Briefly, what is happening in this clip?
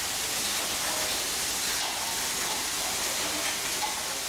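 Industrial egg breaking and separating machine running: a steady hissing machine noise with scattered light clicks as eggs move over the roller conveyor.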